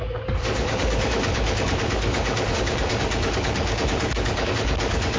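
Light machine gun in sustained automatic fire: one long unbroken burst of rapid shots that starts about half a second in and stops about a second before the end.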